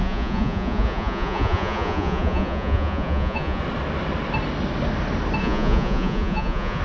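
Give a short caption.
Road traffic on a multi-lane street.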